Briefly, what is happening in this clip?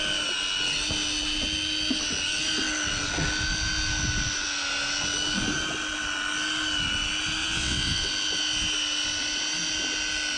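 Daiwa Tanacom 1000 electric fishing reel's motor whining steadily at one pitch as it winds line in from depth.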